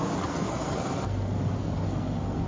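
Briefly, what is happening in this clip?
Water rushing steadily over the lip of a cascade fountain.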